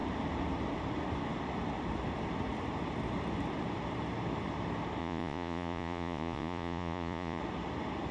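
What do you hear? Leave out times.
Steady road and tyre noise with engine hum, heard from inside a moving car's cabin.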